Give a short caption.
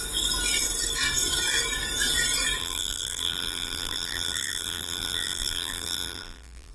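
Bosch electric hand mixer running with a steady high whine, its wire beaters creaming butter in a glass bowl and ticking against the glass now and then.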